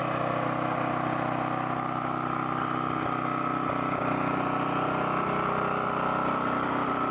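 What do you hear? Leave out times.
Atco B17 cylinder lawnmower's small petrol engine running steadily.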